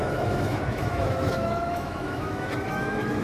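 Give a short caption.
Automated side-loader garbage truck running, its diesel engine rumbling steadily under a hydraulic whine that slowly rises and falls as the arm lifts a wheeled trash cart and tips it into the hopper. A few knocks from the arm and cart.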